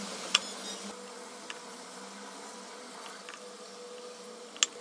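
Plastic vegetable peeler shaving thin curls off a soft pink block: a soft steady scraping with a faint hum under it, and two sharp clicks, one about half a second in and one near the end.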